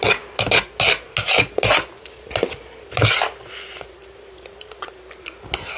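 Metal spoon scraping and scooping through Fruche grape dessert: a quick run of about six short scrapes a second or so in, two more near the middle, and a longer rasp near the end. A faint steady hum runs underneath.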